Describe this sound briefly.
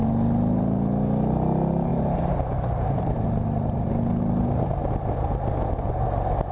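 Motorcycle engine heard from the rider's seat while climbing a winding mountain road, running steadily with its pitch rising repeatedly as it accelerates and falling back between bends.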